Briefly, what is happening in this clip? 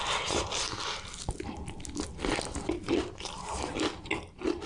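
Close-miked eating of spicy instant noodles and sauced fried chicken: slurps of noodles and steady crunching and wet chewing, with dense crackly mouth sounds throughout.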